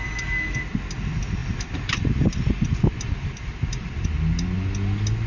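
Inside a moving car: engine and road rumble, with a steady ticking about three times a second and a few knocks near the middle. Toward the end the engine rises in pitch as the car accelerates.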